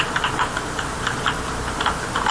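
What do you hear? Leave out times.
Typing on a computer keyboard: irregular, short keystrokes, some in quick runs, as code is entered.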